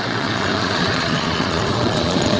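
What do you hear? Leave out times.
Bus traffic.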